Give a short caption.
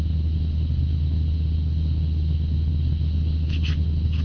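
A steady low hum with a faint high-pitched whine above it, unchanging throughout, with a few faint clicks scattered through it.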